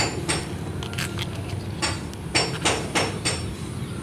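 A series of irregular sharp clinks and taps, roughly two or three a second in uneven groups, with a slight metallic ring, over a low steady hum.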